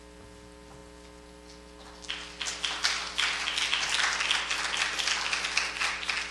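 Audience applauding in a large hall, starting about two seconds in after a stretch of quiet room tone with a steady mains hum.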